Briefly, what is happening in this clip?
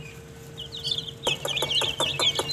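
A flock of baby chicks peeping continuously, many short high chirps overlapping without a break.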